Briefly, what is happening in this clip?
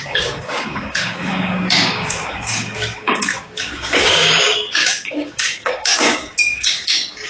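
Close, wet eating sounds of people eating rice and curry with their fingers: lip smacking, chewing and squelching, with many short sharp wet clicks.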